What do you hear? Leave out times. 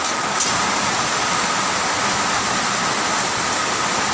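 Steady hiss of heavy rain.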